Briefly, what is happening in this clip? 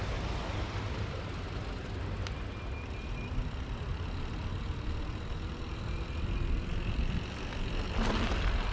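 Wind rushing and rumbling over the microphone of a camera on a moving mountain bike, with the rolling noise of the ride.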